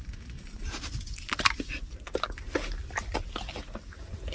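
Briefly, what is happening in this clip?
A dog chewing and crunching on raw meat, with irregular crunches and bites over a low steady rumble.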